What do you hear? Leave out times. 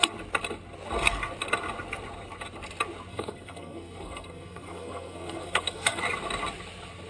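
Sailboat winch ratchets and deck hardware clicking irregularly as the crew trims the spinnaker sheets through a gybe.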